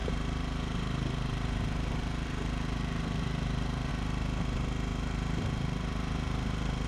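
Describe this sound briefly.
An engine aboard a small fishing boat running steadily at an even, low drone.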